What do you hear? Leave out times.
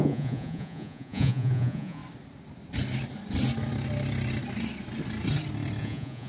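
Engine of a tracked farm carrier loaded with rice sacks running across the field, its low steady hum swelling and easing, with scattered knocks and clanks.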